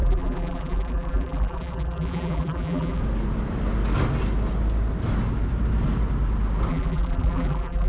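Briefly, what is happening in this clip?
Steady city traffic rumble from passing road vehicles, including heavy ones such as buses and trucks.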